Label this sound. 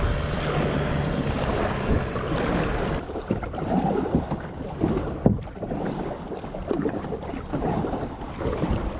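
kayak paddle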